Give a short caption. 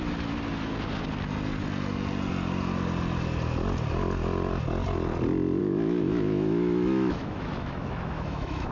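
Yamaha dirt bike engine being ridden hard, its pitch rising and falling over and over as the rider accelerates, shifts and backs off the throttle.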